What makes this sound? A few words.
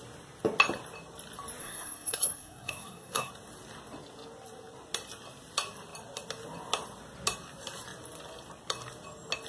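spatula and bowl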